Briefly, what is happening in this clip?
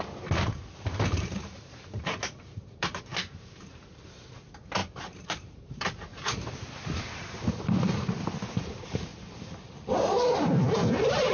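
Camping gear being handled and packed by hand: a string of clicks, knocks and clatters of hard plastic crates and small items, with fabric rustling between them.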